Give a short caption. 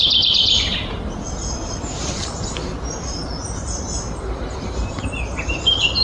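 Birdsong.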